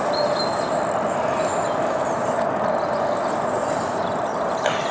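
A steady mechanical hum with a constant tone over a noisy rumble. A few faint high chirps come over it, and there is a single click near the end.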